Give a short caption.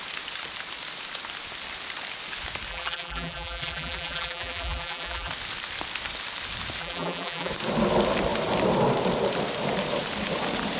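Steady rain hissing down.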